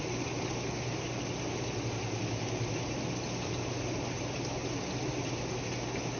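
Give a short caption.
Water pump running steadily, a low hum under the constant sound of water running and splashing as it circulates water through the tub.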